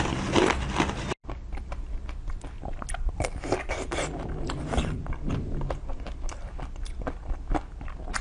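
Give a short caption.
Close-miked eating-ASMR sounds.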